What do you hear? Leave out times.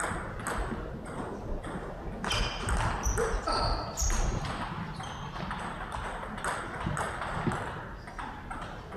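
Table tennis balls clicking and bouncing: scattered sharp ticks at irregular intervals, each with a short high ring, with a few close runs of bounces.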